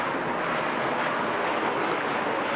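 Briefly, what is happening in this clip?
Jet airplane flying overhead, its engines making a steady noise.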